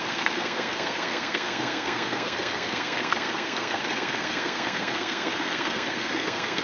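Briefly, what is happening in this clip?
Flowing water rushing steadily, as from a stream, with an occasional faint tick.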